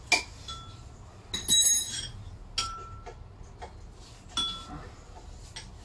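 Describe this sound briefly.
Metal hand tools such as spanners clinking and ringing as they are picked up and handled, about half a dozen separate clinks.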